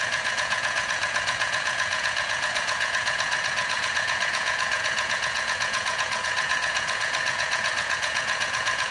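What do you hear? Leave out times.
Small homemade steam engine running: a drink-can boiler over a candle drives a syringe piston that turns a CD flywheel. It makes a fast, even mechanical ticking with a steady high tone under it.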